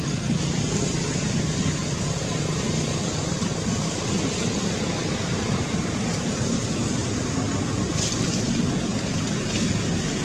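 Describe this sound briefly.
Steady low outdoor rumble.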